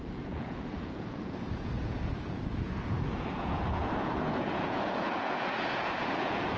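Ocean surf breaking on a sand beach: a wave builds and rushes up the shore, swelling about two and a half seconds in. Wind rumbles on the camcorder microphone throughout.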